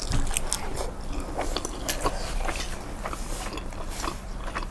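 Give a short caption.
Close-miked eating of spaghetti with sausage sauce: wet chewing, lip smacks and noodles being slurped in, with irregular small mouth clicks, over a low steady hum.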